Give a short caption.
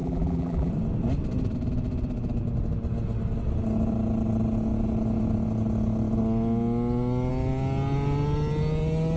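Husqvarna 125 TX supermotard's two-stroke single, breathing through an FMF expansion chamber and Akrapovic silencer, pulling hard on the road.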